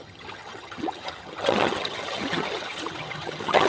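Rushing, splashing river water that swells up a little under halfway in and stays, with a louder surge near the end.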